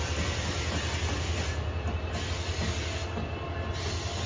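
Amtrak Siemens Charger diesel-electric locomotives pulling a passenger train slowly into the station. The diesel engines run loud and steady, with wheel and rail noise.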